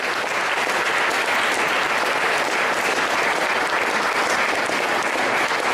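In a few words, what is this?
crowd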